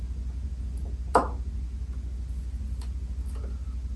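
Small clicks of thin wire ends being touched against battery terminals, with one sharper click about one and a half seconds in and fainter ones later. A low steady hum runs underneath.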